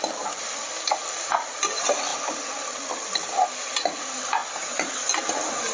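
Diced potato, brinjal and onion sizzling steadily in hot oil in a pressure cooker while a steel ladle stirs them, with irregular sharp scrapes and clinks of the ladle against the pot as the vegetables are sautéed.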